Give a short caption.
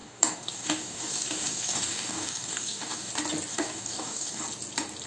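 A metal spoon clinks and scrapes against a pan while nuts are stirred in ghee.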